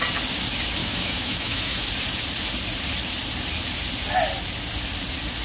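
Meat sizzling steadily as it cooks.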